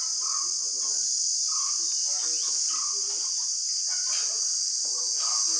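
Steady high-pitched drone of insects, with a bird repeating a short call about once a second over it.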